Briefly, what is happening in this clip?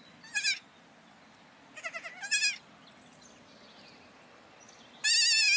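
Baby goats bleating: short, high, quavering bleats in four bouts.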